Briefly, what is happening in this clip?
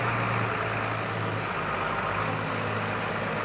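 New Holland M135 tractor's diesel engine working under load as it pulls a mouldboard plough through wet, heavy mud.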